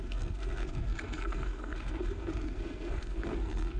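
Mountain bike being ridden over a rough dirt track: tyres rolling with many small rattles and clicks from the bike, over a steady low rumble of wind on the microphone.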